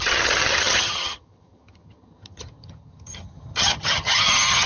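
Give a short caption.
DeWalt 18-volt cordless driver with a socket spinning the 10 mm bolts out of a truck's 4x4 actuator in short runs.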